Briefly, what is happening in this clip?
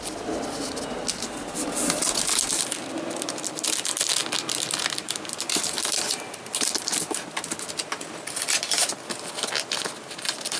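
Tracing paper rustling and crinkling as it is handled, in irregular crackly bursts with quieter pauses between them.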